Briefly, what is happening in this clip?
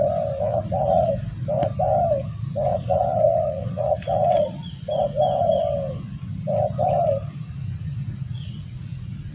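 Spotted dove (terkukur) cooing.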